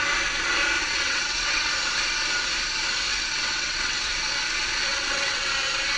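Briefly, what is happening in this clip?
Cordless drill driving a 1.5-inch hole saw through half-inch plywood: a steady motor whine with the saw teeth grinding through the wood, running without a break.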